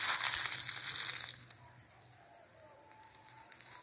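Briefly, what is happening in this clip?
Dry leaves and twigs crackling and crunching as someone moves through dry scrub and leaf litter, in scattered bursts.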